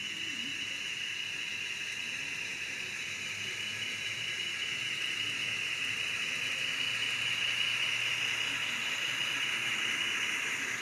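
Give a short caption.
N scale model passenger train rolling past on its track: a steady metallic hiss of many small wheels on rail. It grows louder as the long string of cars runs close by.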